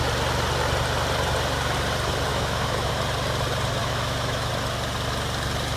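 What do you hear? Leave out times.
Floatplane engine running with its MT composite propeller.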